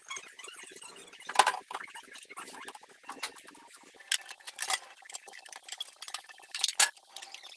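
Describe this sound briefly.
Small glass and metal decor items clinking and knocking as they are handled, wiped with a cloth and set back on a shelf, with soft cloth rubbing in between.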